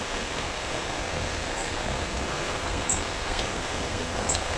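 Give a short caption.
Fast-flowing stream water rushing over rocks, a steady, even rushing sound.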